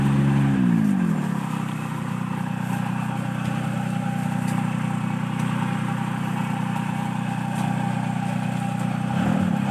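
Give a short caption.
Small engine of a motorised palm-fruit carrier (mini tractor with a tipping hopper) running steadily.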